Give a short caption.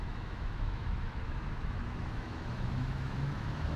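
Car engines pulling away and accelerating past.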